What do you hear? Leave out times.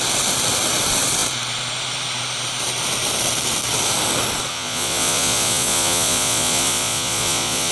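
Small handheld butane blowtorch flame hissing steadily against a block of blue cheese, with the melting cheese sizzling.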